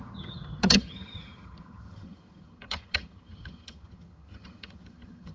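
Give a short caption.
Sharp clicks and knocks from handling the Flymo Speedi-Mo 360C lawnmower's handle.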